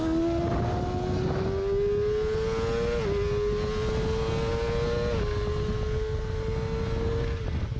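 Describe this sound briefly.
Kawasaki Ninja ZX-6R 600 cc inline-four revving hard on track.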